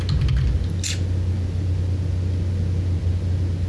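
A few quick computer keyboard keystrokes in the first second, over a low steady hum.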